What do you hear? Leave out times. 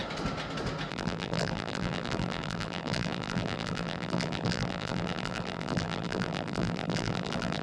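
John Deere D tractor's two-cylinder engine idling with a steady low chugging.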